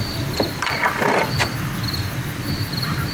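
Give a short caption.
Skateboard on a concrete skatepark.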